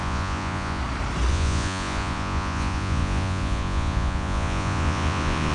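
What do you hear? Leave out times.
Buses and cars idling and creeping through a congested junction, engines running steadily.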